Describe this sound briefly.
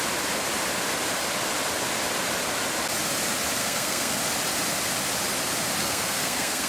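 Steady, loud rush of a waterfall: river water cascading over stepped travertine ledges into pools.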